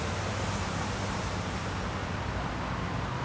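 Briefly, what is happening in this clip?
Emergency vehicle siren wailing.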